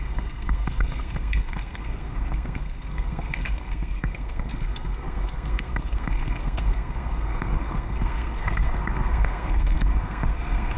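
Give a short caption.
Mountain bike riding down a rough dirt forest trail, heard from a camera on the bike.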